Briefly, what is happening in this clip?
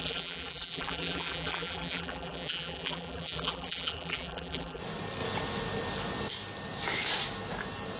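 A person eating chili-oil fish pieces: chewing and biting with many sharp wet mouth clicks.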